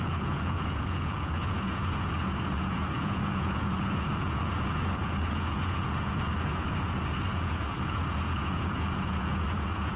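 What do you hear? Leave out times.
Engine of a winged dirt-track race car running steadily, heard from the onboard camera in the cockpit, with wind and track noise over it.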